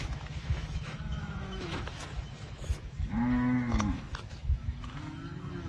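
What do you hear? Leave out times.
Cattle mooing: several drawn-out calls that rise and fall in pitch.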